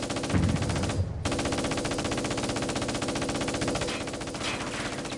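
Machine-gun fire in long, rapid bursts, with a brief break about a second in.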